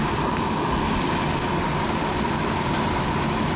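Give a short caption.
Steady whirring hum of a Makita cordless job-site fan running, with a few light clicks and knocks as condenser fan blade parts are handled.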